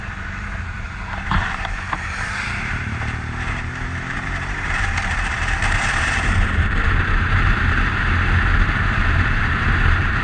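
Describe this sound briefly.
Motorcycle engine running under way, with heavy wind noise on the microphone.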